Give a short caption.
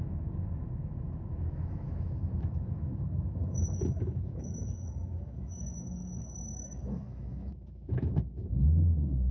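Car engine and tyre rumble while driving on city streets.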